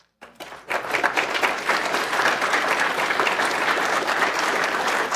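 Audience applauding: a few scattered first claps, then full, steady applause from about half a second in.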